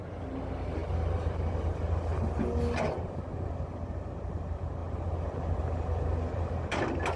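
Heavy diesel machinery, an excavator and dump truck at work, running with a steady low rumble. A sharp knock comes about three seconds in and two more close together near the end.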